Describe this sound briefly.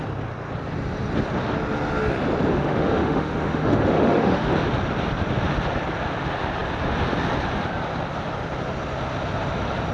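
Yamaha FZ150i's single-cylinder four-stroke engine under way, its note rising and falling as the bike pulls away and works through the gears, with wind rushing over the helmet camera's microphone.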